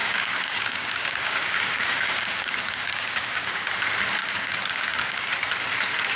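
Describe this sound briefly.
Model freight train rolling past close by.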